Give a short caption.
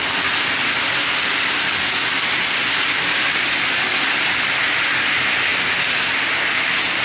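Model trains running on a model railway.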